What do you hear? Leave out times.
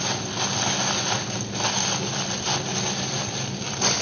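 Thin disposable plastic gloves crinkling and rustling as hands spread and press sticky sushi rice onto a nori sheet on a bamboo rolling mat, with small soft ticks over a steady background hiss.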